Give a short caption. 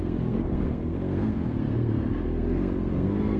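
Yamaha dirt bike engine running under way, its revs rising and falling with the throttle, with some rattle and clatter from the bike on the rough trail.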